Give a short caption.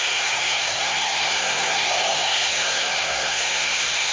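Electric rotary carpet agitator, a pole-mounted polisher-type motor spinning a round brush pad, running steadily while it scrubs a longer-pile carpet.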